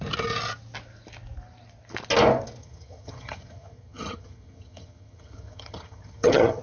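Hollow concrete blocks loaded into a steel wheelbarrow: a scrape of block on block near the start, then two loud clunks with a brief metallic ring about four seconds apart, with lighter knocks between them.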